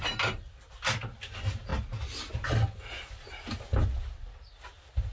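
Tools being rummaged through on steel van shelving as a rotary lawn edger is pulled out: a series of knocks, clunks and scrapes, the loudest just after the start and about three and a half seconds in.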